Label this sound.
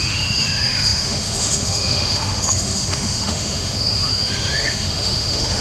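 bird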